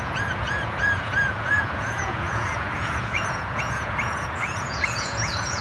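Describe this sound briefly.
Birds chirping over a steady low outdoor hum.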